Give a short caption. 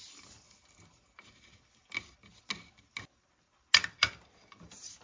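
Metal tool clicks and clinks with some scraping as a socket on a breaker bar tightens the nut on a motorized bike engine's drive sprocket: irregular single clicks.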